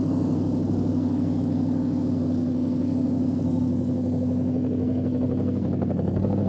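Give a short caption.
2012 Ford Mustang GT's 5.0-litre V8 idling steadily through a Magnaflow axle-back exhaust, loud and even with no revving.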